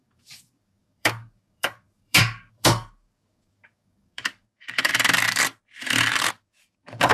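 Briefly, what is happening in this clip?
Small neodymium magnetic balls being handled by hand.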